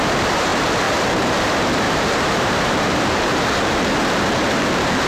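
Steady, loud rushing noise from the nose-mounted camera's microphone on a large electric ducted-fan RC jet in flight: wind and twin 90 mm ducted fans blended into one even roar with no distinct tone. It cuts off abruptly near the end.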